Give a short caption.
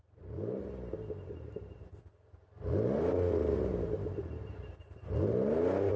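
1998 Chevrolet Lumina LTZ's V6 idling steadily through Cherry Bomb glasspack mufflers, heard right at the tailpipe.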